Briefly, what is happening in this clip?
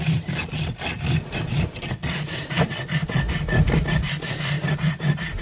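Farrier's rasp filing the bottom of a draft horse's trimmed rear hoof, in quick, steady back-and-forth strokes of steel on horn.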